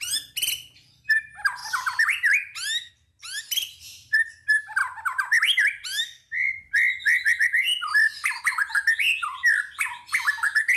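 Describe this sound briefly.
White-rumped shama (murai batu) singing: a long steady whistle.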